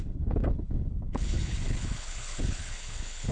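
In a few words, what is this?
power saw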